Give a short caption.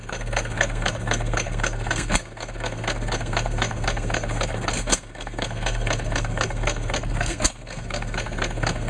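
Lauson L hit-and-miss gas engine running under belt load.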